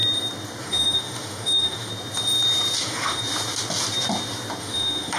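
Hairdressing scissors snipping through hair several times, short sharp metallic snips with the sharpest about four and a half seconds in, over a thin high ringing tone that breaks on and off.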